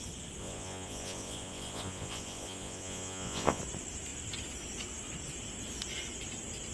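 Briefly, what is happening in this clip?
A steady, faint night chorus of crickets trilling high and continuously.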